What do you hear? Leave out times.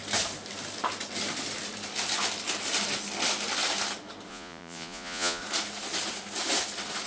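Plastic snack wrappers and a plastic carrier bag rustling and crinkling as they are handled and packed, with scattered sharp clicks. A low steady hum runs underneath.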